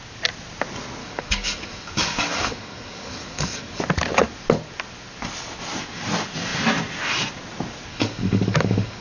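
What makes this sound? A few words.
rubbing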